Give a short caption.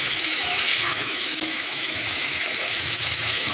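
Cauliflower florets and potato pieces sizzling in oil and spice paste in a non-stick pan while a spatula stirs them. The hiss is steady.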